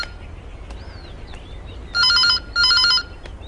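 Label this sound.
telephone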